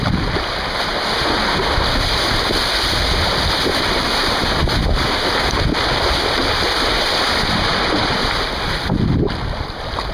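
Wind buffeting the microphone in irregular low gusts over a steady rushing hiss, aboard a kiteboat under way; the gusts are heaviest near the end.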